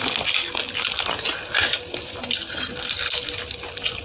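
Close-miked eating sounds of crisp fried poori being torn and chewed: a run of crackly clicks and crunches, with two sharper snaps about two and three seconds in.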